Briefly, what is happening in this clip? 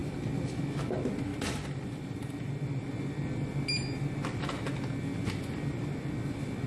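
Barcode scanner at a store checkout beeping as items are scanned.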